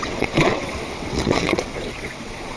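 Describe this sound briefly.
Water sloshing and splashing as someone wades and works in shallow bay water, with scattered small clicks and knocks throughout.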